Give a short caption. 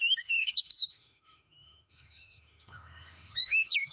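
Oriental magpie-robin singing.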